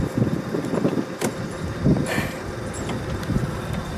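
Golf cart being driven, its body rumbling and rattling over the ground, with a sharp click about one and a half seconds in.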